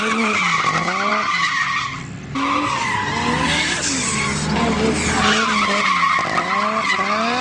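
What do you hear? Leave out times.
Drift cars sliding sideways through a corner: engines revving up and down over and over as the drivers work the throttle, with tyres squealing and skidding.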